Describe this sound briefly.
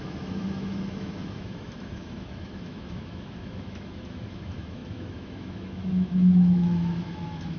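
Mercedes-Benz Citaro C2 LE Ü bus standing with its OM 936 hLA six-cylinder turbo diesel idling: a steady, rough, rattly-sounding rumble.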